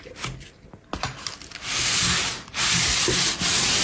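Paper rustling and scraping as paper-covered moulds are handled and slid over the table, in three bursts of about a second each from about one and a half seconds in, after a few light clicks.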